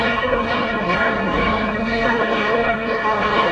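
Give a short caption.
Church bells ringing continuously, several bells striking over and over so that their ringing tones overlap without a break.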